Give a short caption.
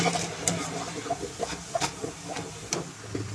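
Scattered light clicks and taps as a wire skimmer sets fried pakodas down onto a steel plate.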